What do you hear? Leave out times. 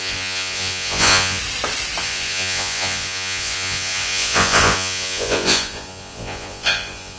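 Potatoes frying and sizzling in a pan while a spoon stirs them.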